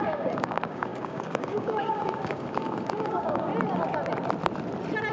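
A person's voice reciting the athletes' oath through a microphone, with scattered sharp clicks.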